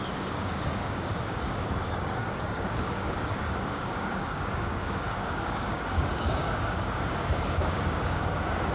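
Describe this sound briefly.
Steady traffic noise from electric trams and cars running along a busy city road.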